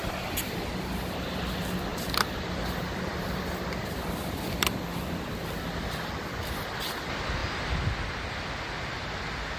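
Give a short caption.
Outdoor ambience.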